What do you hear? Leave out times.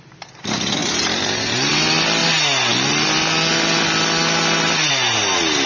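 26cc two-stroke brush cutter engine revved up from idle on the hand throttle.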